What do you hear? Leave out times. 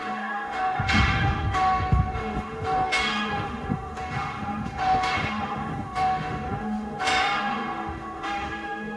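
Brunflo church's two bells swing-ringing together for a test ring.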